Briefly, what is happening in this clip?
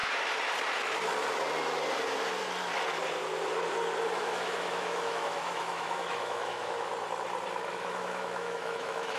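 Single-turbo 2JZ-GTE straight-six in a Toyota Mark II JZX90, running just after a cold start.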